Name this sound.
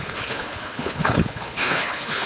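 wrench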